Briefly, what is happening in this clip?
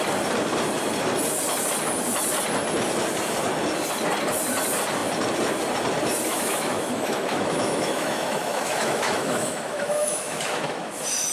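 TTC T-1 subway trains running past on open surface track: a steady rush and rumble of steel wheels on rail, with high-pitched wheel squeal.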